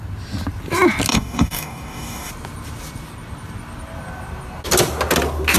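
Clinks and rattles of hand tools and small metal parts being handled: a short clatter about half a second in, then the rattle of sockets in a toolbox drawer near the end.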